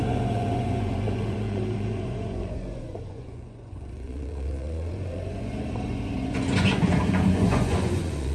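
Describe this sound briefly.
Compact wheel loader's engine revving up and falling back in repeated cycles as it works.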